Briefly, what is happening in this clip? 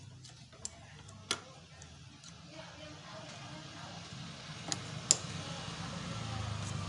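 Small metallic clicks and scrapes of a small flathead screwdriver prying the broken rear-brake cable end out of a scooter's brake lever.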